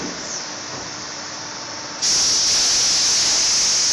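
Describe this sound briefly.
Shoemaking machine running.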